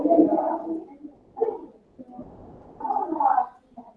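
Indistinct, muffled speech in short stretches: through the first second, briefly about 1.4 s in, and again from about 3 to 3.7 s, with quiet gaps between.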